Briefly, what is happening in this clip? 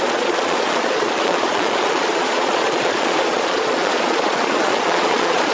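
River water rushing over rocks and a small cascade: a loud, steady rush.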